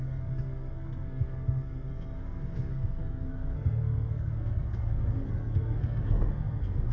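Car engine and road noise heard from inside a moving car: a steady low drone that grows a little louder over the second half, with a few light ticks and no impact.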